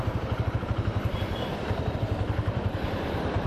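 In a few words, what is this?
motorcycle engine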